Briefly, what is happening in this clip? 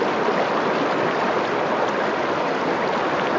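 Shallow stream running fast over rocks: a steady, unbroken rush and burble of water.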